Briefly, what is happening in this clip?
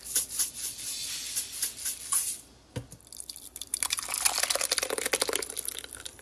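Liquid pouring and splashing.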